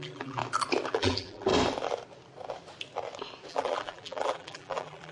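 Crunching and chewing of spicy rolled tortilla chips (Doritos Dinamita): a string of short crisp crunches, the loudest a little under two seconds in.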